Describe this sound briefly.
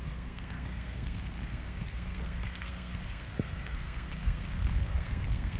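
Rain falling, with scattered sharp drop ticks over a steady low rumble.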